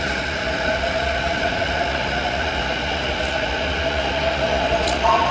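E233-0 series electric train running slowly into a station platform: a steady low rumble of the approaching train, with a faint steady whine from its motors joining near the end.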